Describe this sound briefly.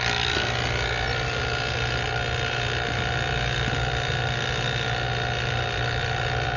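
HVAC vacuum pump running with a steady hum while evacuating an air-conditioning system's line set through one hose, deep into the vacuum at a few hundred microns.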